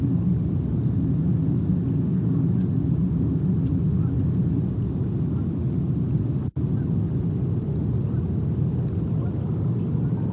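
Steady low outdoor rumble, with a brief cut-out in the audio about six and a half seconds in and a faint short high sound right at the start.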